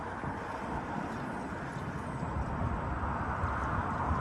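Wind buffeting the microphone outdoors: a steady rushing noise with an unsettled low rumble.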